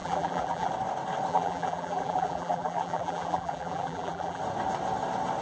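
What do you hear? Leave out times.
Steady mechanical hum, like a running motor, with one constant mid-pitched tone that does not change.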